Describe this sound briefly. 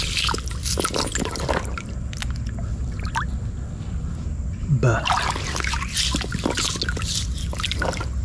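A gloved hand swishing and splashing through shallow creek water over a gravel bottom, in two bouts of splashing with sharp little clicks, over a steady low rumble.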